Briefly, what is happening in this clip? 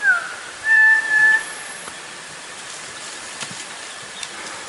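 A high-pitched animal call: a few short sliding notes.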